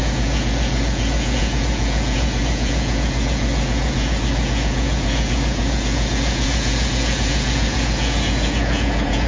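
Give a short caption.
EMD 16-645E sixteen-cylinder diesel prime mover of an SD38-2 locomotive idling, a steady low running with an even pulse.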